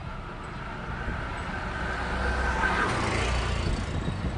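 Small three-wheeled auto-rickshaw (bajaj) engine approaching and passing close by, growing louder to a peak about three seconds in and then easing off.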